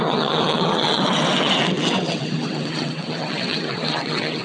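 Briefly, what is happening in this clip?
JETFAN-130 electric ducted fan of a large RC jet model running loud and hard in flight: a steady rushing roar with a high whine on top.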